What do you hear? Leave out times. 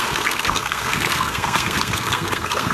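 Many tilapia thrashing at the surface of a fish pond as they feed: a dense, continuous patter of small splashes that starts suddenly.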